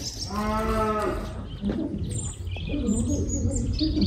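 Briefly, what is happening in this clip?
Small birds chirping and tweeting now and then over a low steady rumble.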